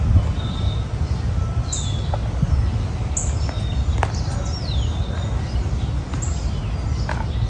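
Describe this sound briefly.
Small birds chirping over a steady low rumble.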